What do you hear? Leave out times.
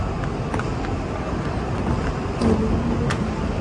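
Steady background noise of a busy shopping mall.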